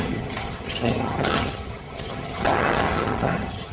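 A few soft bumps and rustles of a backpack being handled and of a performer shifting on a wooden stage floor, the loudest about three seconds in.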